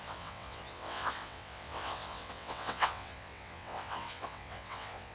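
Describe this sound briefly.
Legs wading through shallow river water.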